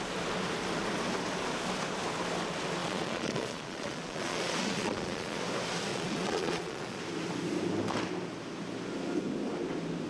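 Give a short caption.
Outboard-engined center-console boats running at speed through rough inlet water: a steady engine drone under the rush of waves and spray.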